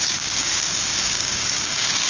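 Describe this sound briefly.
Bacon frying in a cast iron skillet, spitting with many sharp pops. After a short quieter stretch, whole tomatoes fry in the hot bacon fat with a steady sizzle that gets louder in steps.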